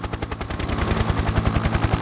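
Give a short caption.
Helicopter rotor chop: a rapid, even beating over a low engine hum.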